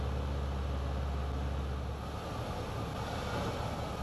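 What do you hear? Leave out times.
Cessna 150's Continental O-200 four-cylinder engine droning steadily, heard from inside the cockpit on short final.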